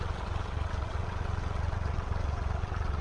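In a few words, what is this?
engine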